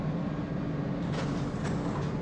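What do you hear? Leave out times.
Automated shoe roughing machine running loudly, its milling head and brushes grinding the bottom of a cycling-shoe upper to prepare it for glue.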